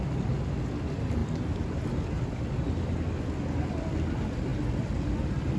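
Heavy rain pouring steadily: a dense, even wash of sound, deepest at the low end.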